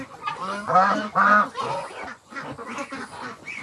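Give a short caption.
A flock of farm poultry calling.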